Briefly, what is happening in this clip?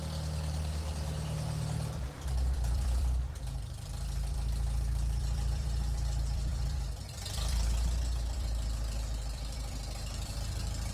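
1946 Farmall M tractor's four-cylinder engine running loud as the tractor is driven and parked, its note shifting a few times.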